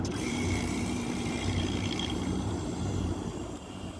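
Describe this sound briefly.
Vintage Fedders 4000 BTU window air conditioner running, its compressor giving a steady low hum over the rush of its fan.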